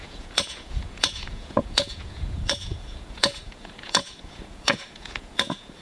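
Hammer blows in a steady rhythm, about nine sharp strikes, one every three quarters of a second, driving something into a wooden step board on a path.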